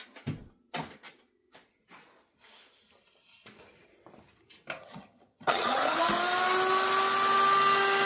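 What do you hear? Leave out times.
A few light knocks and clicks.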